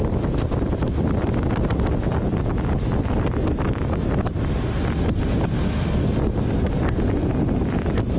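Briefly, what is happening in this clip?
Wind rushing over the microphone of a motorcycle riding at road speed: a steady, loud, low rumble of buffeting with the bike running beneath it.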